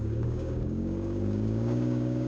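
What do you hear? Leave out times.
2017 Ford Raptor's 3.5-litre twin-turbo EcoBoost V6 running through a Magnaflow muffler, recorded close to the exhaust. A deep, steady rumble is heard while the truck stands still.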